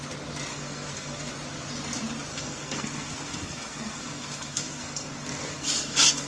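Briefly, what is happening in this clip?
A steady low hum.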